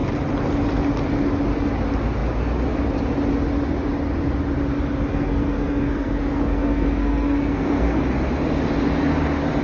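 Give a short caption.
City street traffic: vehicle engines running.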